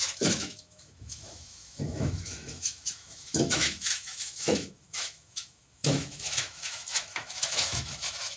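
Slabs of expanded polystyrene foam being handled and stacked: irregular rubbing and scraping with short squeaks as the pieces slide against each other, and a few knocks as they are set down on wooden boards.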